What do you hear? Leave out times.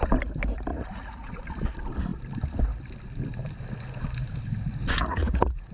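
Underwater sound on a scuba dive.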